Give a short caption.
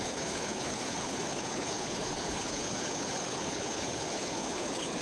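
Water pouring over a barrage into white-water rapids.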